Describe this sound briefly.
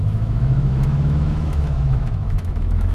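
Car engine pulling under acceleration.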